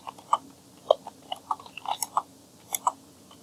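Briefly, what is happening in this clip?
Computer keyboard typing.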